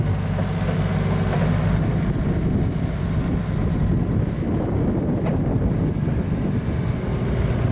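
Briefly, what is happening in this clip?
Bobcat T300 compact track loader's Kubota four-cylinder turbo-diesel running steadily as the machine drives and turns.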